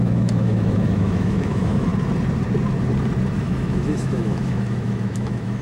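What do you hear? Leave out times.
Engine and road noise of a moving car heard from inside the cabin.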